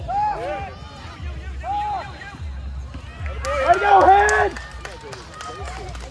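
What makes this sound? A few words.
kickball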